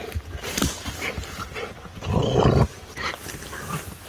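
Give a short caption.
A Rottweiler tugging and dragging a long dead branch through grass, with scattered sharp knocks and snaps of dry wood.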